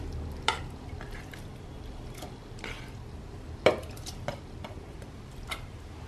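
Pieces of raw chicken dropped one at a time into a metal pot of boiling water, giving short splashes and plops with a few light knocks, over the steady low rumble of the boil.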